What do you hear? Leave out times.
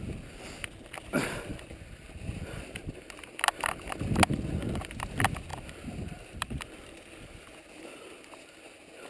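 Mountain bike riding a snowy, rocky trail, heard from a camera mounted on the bike: tyres rolling over snow and stones.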